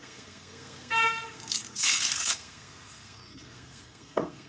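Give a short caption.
Handling sounds while sandpaper is changed on a sanding pad, with the sander off.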